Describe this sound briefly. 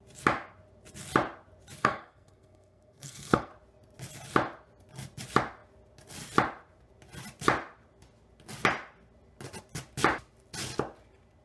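A large kitchen knife slicing thin shreds off a cabbage head onto a wooden cutting board, a crisp crunch and knock with each stroke.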